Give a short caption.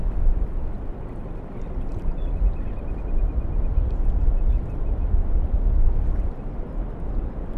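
Estuary shore ambience.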